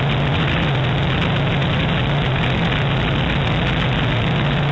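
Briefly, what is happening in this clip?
Light aircraft's piston engine and propeller in cruise flight, a loud, steady drone with a constant low hum under rushing air noise.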